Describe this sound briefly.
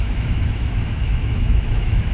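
Steady low rumble of a double-stack intermodal container freight train rolling past, its well cars' wheels running over the rails.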